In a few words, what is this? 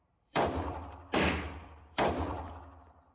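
pistol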